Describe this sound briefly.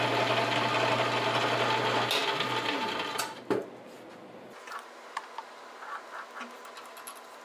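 Milling machine spindle running steadily with a low hum while a center drill works into a metal plate.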